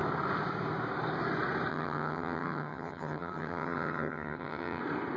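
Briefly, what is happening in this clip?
Boeing B-17G Flying Fortress's four Wright R-1820 Cyclone radial engines running at takeoff power as the bomber climbs out, a steady propeller drone that slowly grows fainter as it flies away.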